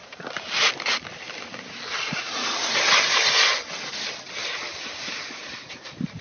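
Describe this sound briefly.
Skis hissing and scraping over snow in several swelling swishes as turns are made, with wind rushing over the microphone.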